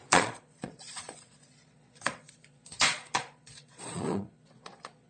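Plastic tub and its snap-on lid being handled just after opening: about half a dozen sharp, irregular plastic clacks and knocks, the loudest about half a second and two and a half seconds in.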